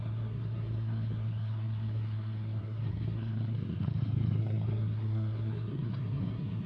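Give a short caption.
An idling engine gives a low, even hum that holds steady throughout.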